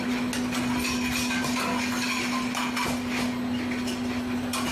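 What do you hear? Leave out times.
Glass-bottle liquid filling and capping machine running: a steady motor hum under rapid clicking and clinking of glass jars and metal parts on the conveyor.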